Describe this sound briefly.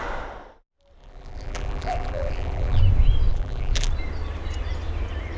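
Newag Dragon E6ACTd locomotive approaching on its diesel engine with a steady low rumble.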